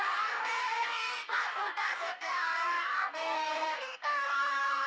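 A crowd of protesters chanting together in loud short phrases, ending on a long held note, led by a woman on a microphone.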